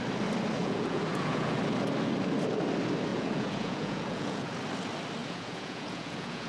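A car driving close by, its engine and tyres making a steady rushing noise that is loudest two to three seconds in and then fades.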